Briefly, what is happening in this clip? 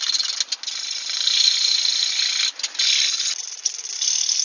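Abrasive rubbing and scraping on a wooden hand-plane tote clamped in a vise: hand shaping and sanding strokes, with short pauses between bouts.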